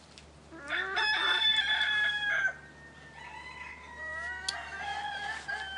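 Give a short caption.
Rooster crowing.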